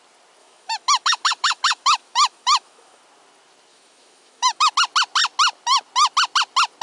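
Predator call sounding a distress cry: short, high, pitched notes, each rising and falling, about five a second. A few notes end just after the start, then two longer runs of a dozen or so notes follow, the second about four and a half seconds in. The call is used to lure coyotes.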